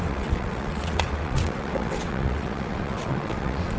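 Low room noise with a few faint clicks and taps from hand work with utensils on a cutting board.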